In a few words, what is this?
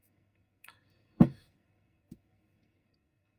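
clicks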